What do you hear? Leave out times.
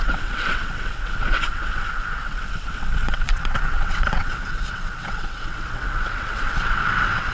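Sliding down a packed, groomed ski slope: snow hissing and scraping under the rider, with wind on the camera's microphone and a low rumble.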